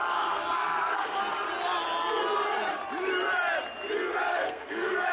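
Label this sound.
crowd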